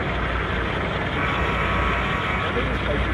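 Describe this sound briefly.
Horn of a sound-equipped HO-scale model diesel locomotive blowing three long blasts, each longer than the last, over the steady din of a busy exhibition hall.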